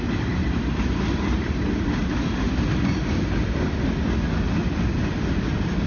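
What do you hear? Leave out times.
Freight cars of a CSX freight train rolling steadily past on the track, a continuous noise of wheels on rails.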